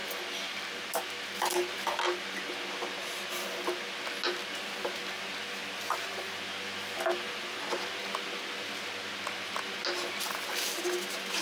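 Handling sounds from a tabletop: irregular light clicks and knocks as a roll of electrical tape, a glass jar and a ceramic saucer are picked up, moved and set down on a wooden board, with a faint steady hum underneath.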